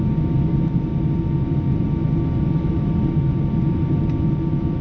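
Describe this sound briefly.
Steady cabin noise in a Boeing 777-200 in flight: the drone of the jet engines and rushing airflow, with a few faint steady tones held above the low rumble.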